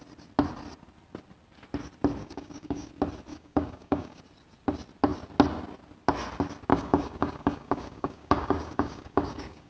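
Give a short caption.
Chalk writing on a blackboard: a long run of short, irregular taps and scratches as the letters are stroked out, with brief pauses between words.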